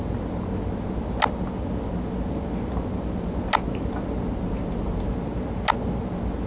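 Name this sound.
computer mouse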